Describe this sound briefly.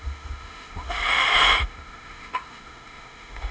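Low steady rumble of a boat on the water.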